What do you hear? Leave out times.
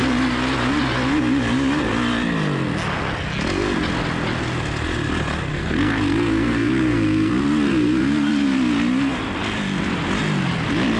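Motocross dirt bike engine being ridden hard, its pitch rising and falling constantly as the throttle is worked on and off, with short drops in level as it shuts off.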